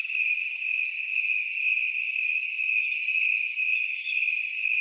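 Crickets chirping in a steady, unbroken high trill.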